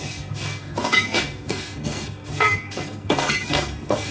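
A metal spoon scraping and clinking against a metal pan in irregular strokes, about two to three a second with brief metallic rings, as dry vermicelli (semiya) is stirred and roasted.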